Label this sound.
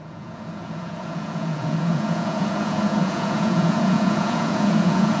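fan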